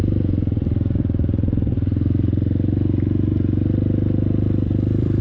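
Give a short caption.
Dirt bike engine, a 2019 Apollo 250RX's 250 cc single-cylinder, running steadily as the bike is ridden, its pitch rising and falling with the throttle several times.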